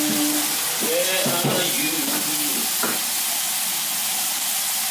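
Ground pork, chilies and sauce sizzling in a frying pan, a steady hiss of bubbling liquid. Two sharp knocks stand out, the louder about one and a half seconds in and another about three seconds in.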